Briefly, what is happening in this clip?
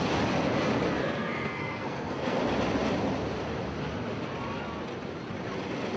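Carnival ride noise.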